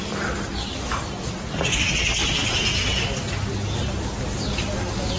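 A small bird twittering faintly, a burst of rapid chirps lasting about a second and a half from about two seconds in, over a low steady hum.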